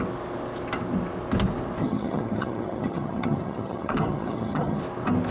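Bolts, washers and the metal luggage rack being handled as bolts are started by hand into the top case: a handful of irregular small clicks and taps.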